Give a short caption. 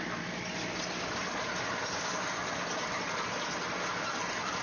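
Tractor running steadily in the field pulling a hay rake, heard from the seat, with the rake and tractor giving a continuous mechanical rattle and clatter.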